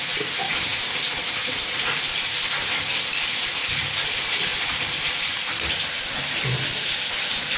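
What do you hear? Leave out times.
Small fish frying in hot oil in a steel kadai.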